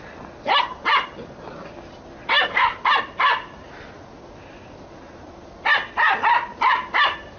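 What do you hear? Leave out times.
Small dog barking in quick runs of sharp yaps, two to six at a time.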